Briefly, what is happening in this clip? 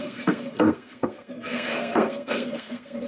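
Cloth dish towel rubbing and wiping over a wet bamboo cutting board, with a few short knocks as the board is handled.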